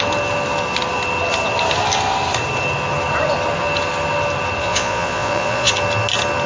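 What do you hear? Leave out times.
Scattered light clicks and knocks of replica dinosaur vertebrae being set onto a steel skeleton armature, over a steady hum made of several held tones.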